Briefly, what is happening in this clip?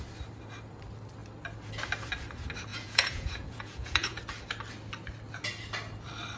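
Large kitchen knife sawing back and forth through a cooked chocolate waffle on a glass plate, a run of irregular rasping strokes as the blade cuts and scrapes the plate.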